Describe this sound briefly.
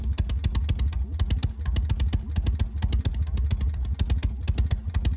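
Harley-Davidson Shovelhead 45-degree V-twin running steadily at a constant engine speed, its exhaust a continuous, deep, rapid pulsing.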